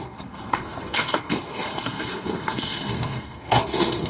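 Cardboard packaging being handled and pulled out of a box: scraping and rustling with a few light knocks, then one sharper knock a little before the end.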